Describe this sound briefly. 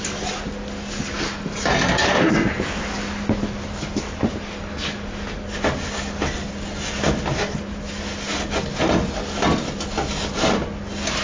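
Scattered knocks, clicks and rustles of hands at work as the sheet-metal boiler housing and fibreglass insulation are fitted around the boiler of an RV absorption-fridge cooling unit.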